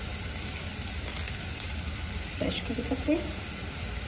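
Sliced onions frying in hot oil in an enamelled cast-iron pot, a steady soft sizzle, as curry leaves go into the oil. A single sharp click comes just under two seconds in, and a few faint short sounds follow around three seconds.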